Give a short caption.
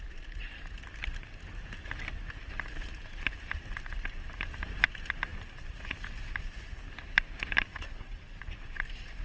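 Mountain bike rolling fast down a rough, stony dirt track: tyres crunching over gravel and rocks, with frequent irregular rattles and knocks from the bike, over a steady low rumble of wind on the microphone.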